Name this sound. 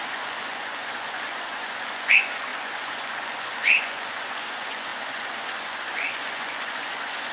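stream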